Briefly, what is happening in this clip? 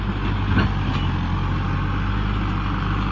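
Kubota M6040SU tractor's four-cylinder diesel engine running under load while it pushes through brush.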